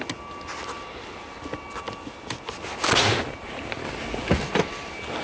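Scattered clicks and knocks from handling a Toyota Corolla's plastic floor shifter assembly, with one sharp knock about two and a half seconds in and two smaller ones about a second later.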